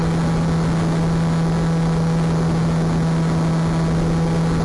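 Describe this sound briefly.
Electric motor and propeller of a Wing Dragon 4 RC plane in flight, giving a loud, steady drone at an unchanging pitch over a constant airflow hiss.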